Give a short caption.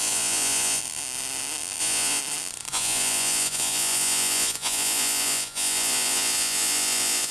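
MIG welder arc crackling steadily as a small sheet-steel box is welded together.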